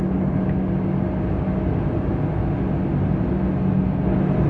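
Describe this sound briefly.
Steady hum with a faint hiss, unchanging throughout: laboratory room noise such as ventilation running.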